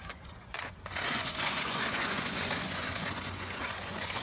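A sharp clack about half a second in, then skateboard wheels rolling over asphalt with a steady gritty noise.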